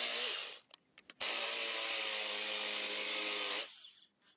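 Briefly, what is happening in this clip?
Electric rotary hammer turning a large twist drill through a steel flat bar.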